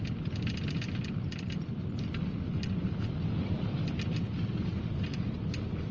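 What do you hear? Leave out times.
Steady low road and engine rumble inside a GAZelle van's cab at highway speed, with scattered light rattles and ticks.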